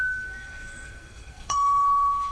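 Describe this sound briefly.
Wind chimes ringing: about four separate strikes, each a clear metal tone that rings on and slowly fades, with the notes overlapping.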